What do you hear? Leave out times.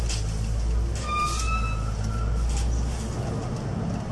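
City bus pulling away from a stop.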